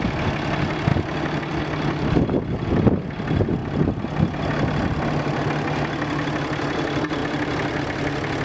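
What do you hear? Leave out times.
2016 Ram 3500's 6.7-litre Cummins turbo diesel idling steadily.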